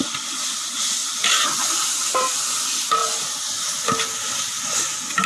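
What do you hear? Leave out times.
Onion-and-tomato masala sizzling in a large aluminium pot while it is stirred, a metal ladle clinking and scraping against the pot's sides at irregular intervals.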